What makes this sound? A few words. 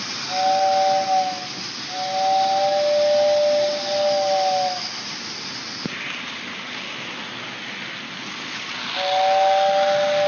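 toy train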